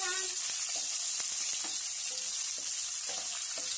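Sliced onions frying in hot oil in a nonstick pan, with a steady sizzle. A wooden spatula stirs them, knocking and scraping against the pan several times.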